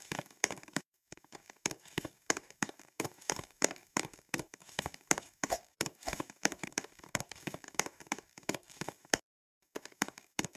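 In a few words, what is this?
tapping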